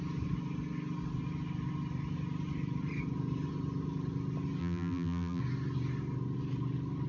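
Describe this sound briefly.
Outdoor condenser unit of a Carrier split-type air conditioner running: a steady low hum from the compressor and the slow-turning condenser fan.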